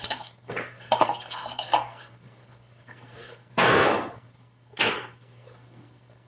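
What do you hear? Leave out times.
Light clinks and knocks of small cups and a dropper bottle being handled on a countertop, in irregular bursts.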